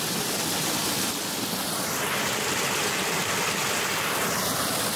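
Water running in a small irrigation canal, a steady rushing that grows louder for a couple of seconds midway.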